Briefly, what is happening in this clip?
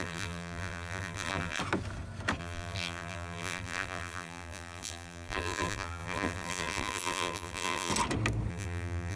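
Scattered sharp clicks and taps of hand tools and hard plastic: a Phillips screwdriver working the screws and a plastic rear trim panel being unclipped and handled on a scooter.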